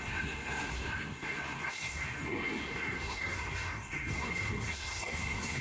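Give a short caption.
Freight train of covered hopper cars rolling past at a grade crossing, its wheels rumbling and clacking over the rails in an irregular run of clicks, with a steady high whine over it.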